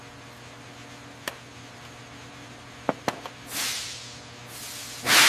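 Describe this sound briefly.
Steady low hum with a few sharp clicks.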